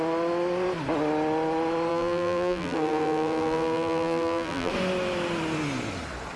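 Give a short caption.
Kawasaki Z900's inline-four engine accelerating hard through the gears.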